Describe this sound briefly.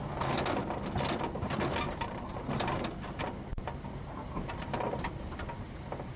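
Small narrow gauge steam locomotive running with its train, heard from the footplate.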